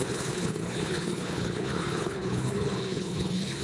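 Engine of a radio-controlled Piper Pawnee scale model airplane running at low throttle as it taxis on grass, its pitch wavering slightly.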